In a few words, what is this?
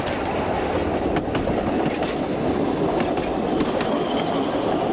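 steam train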